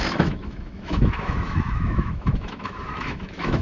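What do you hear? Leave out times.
Wind buffeting the microphone aboard a sailboat while tacking.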